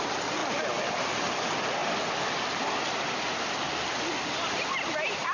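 Ocean surf at the shoreline: a steady, even wash of breaking waves and shallow water.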